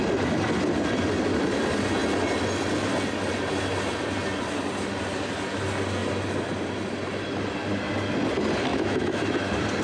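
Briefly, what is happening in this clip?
Empty ethanol tank cars of a long freight train rolling past, their wheels clicking over the rail joints in a steady run, with a low hum underneath.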